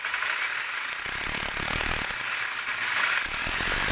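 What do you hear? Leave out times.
Electric hammer drill with a masonry bit boring into a plastered brick wall.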